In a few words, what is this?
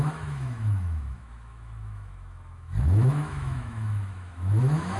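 car exhaust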